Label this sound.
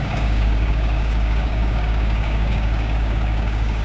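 tractor engine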